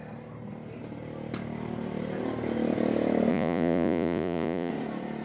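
A motor vehicle passes by, its engine growing louder to a peak a little past the middle and then fading away.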